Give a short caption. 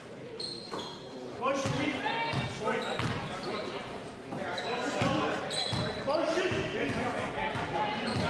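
Basketball game play on an indoor court: a ball bouncing on the hardwood floor amid players' and spectators' voices calling out, echoing in a large hall.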